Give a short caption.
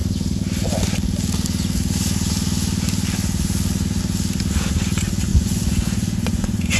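A small engine running steadily with a low, rapid, even pulse.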